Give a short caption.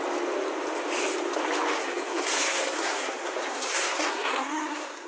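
Water splashing and trickling in a small concrete fish tank.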